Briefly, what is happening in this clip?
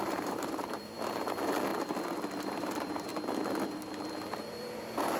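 Bissell OnePass upright vacuum cleaner running, its motor giving a steady hum with a thin high whine.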